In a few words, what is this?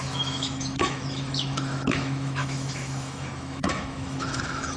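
ball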